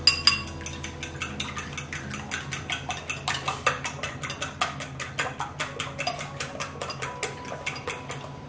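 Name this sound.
egg whisking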